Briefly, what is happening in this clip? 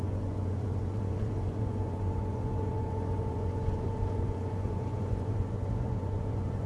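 Jeep Cherokee XJ engine and road noise heard from inside the cabin while driving: a steady low drone with tyre noise.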